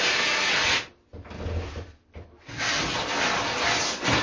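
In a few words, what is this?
steam cleaner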